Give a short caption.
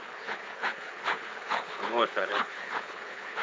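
Honey bees buzzing steadily over an open hive.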